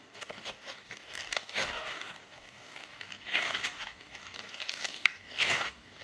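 Hands squeezing and kneading crunchy slime (floam) packed with polystyrene foam beads, which crunch and crackle in irregular bursts. The bursts are strongest about two seconds in, around four seconds in, and near five and a half seconds in, with one sharp click among them.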